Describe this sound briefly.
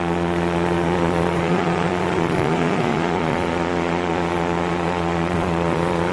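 Miniplane Top 80 paramotor's single-cylinder two-stroke engine and propeller running steadily in flight.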